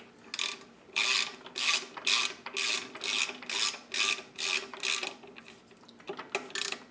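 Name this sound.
torque wrench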